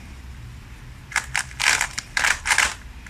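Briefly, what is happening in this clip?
A plastic 3x3 speed cube being turned quickly by hand: irregular bursts of rapid clicking layer turns, broken by short pauses.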